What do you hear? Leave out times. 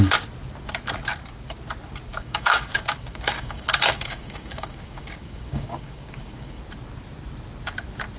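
Scattered sharp clicks and taps of AAA batteries being handled and pushed into the plastic battery compartment of a Minolta Freedom Dual film camera.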